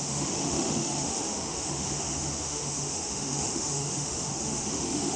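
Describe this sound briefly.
Low steady engine drone from boats under way on the harbour, with wind on the microphone and a steady high hiss.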